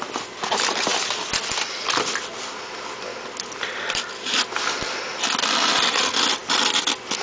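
Cardboard shipping box being handled and shifted by hand on a wooden floor: scattered taps, rustles and scratches, with a longer stretch of scraping about five and a half seconds in.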